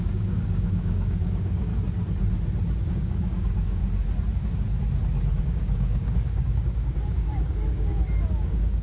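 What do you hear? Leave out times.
Powerboat engines running at low speed under a steady rush of falling water from a waterfall, with a deep continuous rumble.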